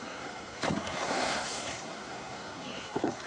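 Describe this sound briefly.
A hoe chopping into an earth and gravel bank and scraping soil loose, over the steady sound of a shallow stream.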